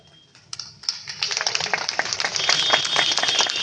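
A crowd clapping, starting about a second in and building into steady applause.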